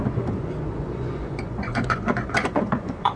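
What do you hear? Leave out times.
Lids being set and screwed onto glass jars: scattered light clicks and taps of lid on glass, with jars knocking on a countertop.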